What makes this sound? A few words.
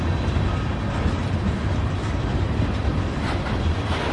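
freight train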